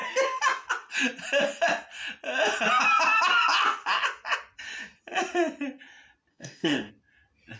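Two men laughing hard in repeated bursts, which thin out after about four seconds into a few scattered chuckles.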